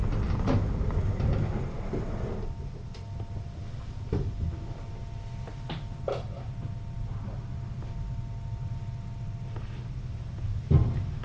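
Steady low rumble of room noise on a live-stream cam microphone, with scattered light knocks and a louder thump about ten and a half seconds in.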